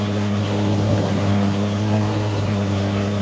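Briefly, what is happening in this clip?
Engine of a railway track tamping machine running steadily, a constant low hum with no change in speed.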